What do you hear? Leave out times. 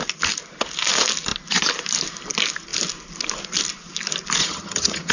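Hands kneading a large mass of bread dough in a metal basin.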